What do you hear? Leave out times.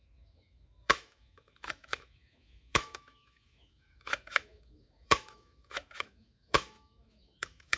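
Plastic toy air pistol being handled and dry-fired: a string of sharp, separate plastic clicks from its cocking and trigger mechanism, a few with a brief ring.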